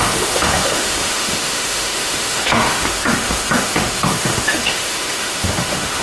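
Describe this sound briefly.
Water poured onto spiced, toasted rice in a hot pan sizzling and bubbling, the hiss slowly dying down.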